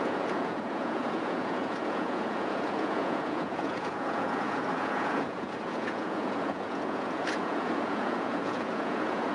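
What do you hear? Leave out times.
Steady road noise of a vehicle cruising at highway speed, heard from inside the cabin: tyres on the pavement and the engine's drone, with a couple of faint clicks.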